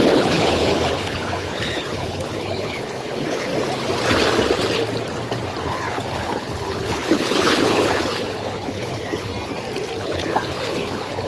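Small sea waves washing in over seaweed-covered rocks at the water's edge, swelling three times about three to four seconds apart.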